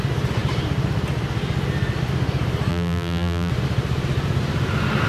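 Motor scooter engine idling, a steady low hum with rapid even pulsing.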